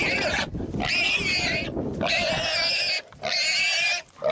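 A small hog squealing loudly and repeatedly, about five long piercing squeals with short breaks between them, as it is held down by a dog and men grabbing it.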